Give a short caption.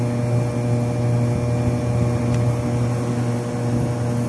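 Beckman J2-21 refrigerated centrifuge running.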